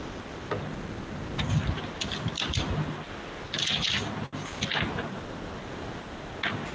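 Irregular clicking and tapping in short clusters, with the busiest bunch about three and a half seconds in, over a low steady hiss.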